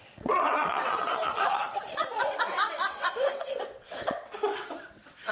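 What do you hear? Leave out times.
Toddler laughing.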